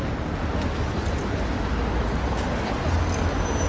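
Road traffic noise: a steady low rumble of passing motor vehicles.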